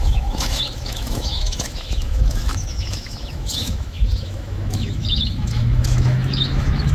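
Footsteps on a concrete lane, a series of short scuffs and clicks, with small birds chirping now and then. A low steady hum comes in about four and a half seconds in and rises slightly in pitch toward the end.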